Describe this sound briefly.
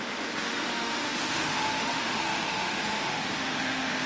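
Tractor engine running steadily close by.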